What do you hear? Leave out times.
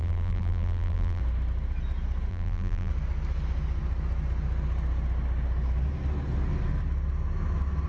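Twin Cummins QSC 600 hp marine diesel engines driving Hamilton water jets, running at low speed with a steady low drone.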